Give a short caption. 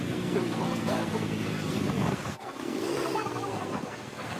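A two-wheeler's engine runs steadily while riding along a street, with wind on the microphone and faint, indistinct voices.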